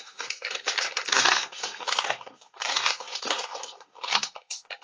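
Crinkling and rustling of a plastic soft-bait package being handled, in irregular bursts of crackle.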